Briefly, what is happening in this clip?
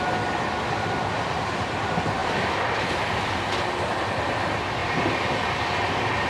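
Express passenger train running along the track, heard from an open coach door: a steady rumble and rush of wheels on rail.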